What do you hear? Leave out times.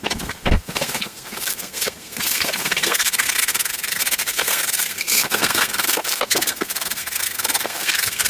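Hand scraper scraping metal chips and oily grime across the steel chip tray of a milling machine base into a dustpan, in irregular scratchy strokes.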